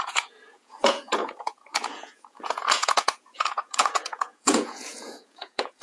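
A bar clamp being fitted across a cabinet carcass and tightened, making a series of sharp clicks and knocks that come in quick runs about two and a half seconds in and again around four seconds in.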